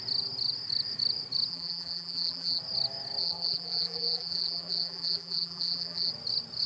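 Cricket chirping: a steady, high, rapidly pulsed trill, several pulses a second.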